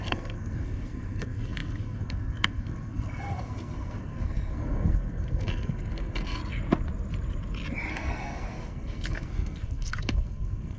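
Small clicks and rustles of hands working a lure's treble hook free from a snook's mouth, over a steady low rumble.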